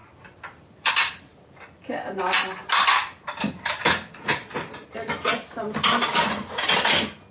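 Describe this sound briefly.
Crockery and kitchen utensils being handled on a counter: scattered clinks and knocks.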